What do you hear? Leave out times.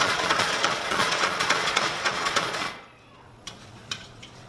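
Popcorn kernels popping in a covered saucepan on a gas burner: sharp single pops scattered all through.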